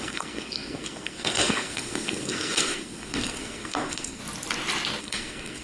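Close-miked eating sounds: biting and chewing fried chicken wings, with scattered sharp crunches and small clicks, the sharpest a little under one and a half seconds in.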